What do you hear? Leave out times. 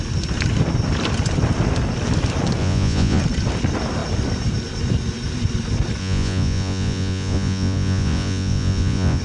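Mountain bike rolling fast down a dirt trail: steady wind buffeting the microphone over the rumble of knobby tyres on dirt, with scattered clicks and rattles from bumps.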